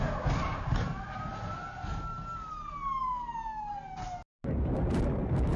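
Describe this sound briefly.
Two police sirens wail over each other, rising and falling.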